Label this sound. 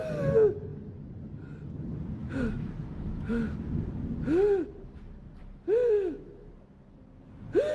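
human voice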